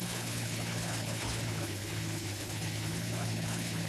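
Lamborghini Murciélago LP640 Roadster's V12 engine idling steadily, with a single sharp knock about one and a half seconds in.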